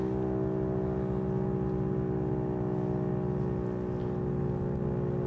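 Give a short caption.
Federal Signal STH-10 dual-tone electromechanical tornado siren sounding a continuous chord. Its pitch and loudness sink slowly as the rotor winds down.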